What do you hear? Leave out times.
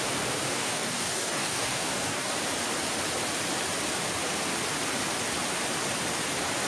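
Waterfall water rushing down a wide cascade of rock ledges, a steady, even rush of water.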